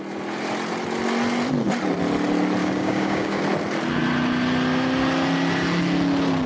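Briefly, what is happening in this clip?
Weineck Cobra replica's V8 engine accelerating hard through the gears, heard from the cockpit.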